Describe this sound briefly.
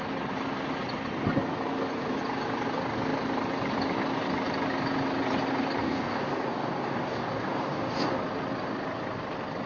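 Coach bus engine idling with a steady hum under general outdoor noise.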